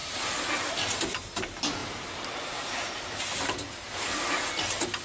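Automatic servo-driven goblet screen-printing machine running steadily, with sharp clicks and knocks from its mechanism at irregular moments, several in the second half.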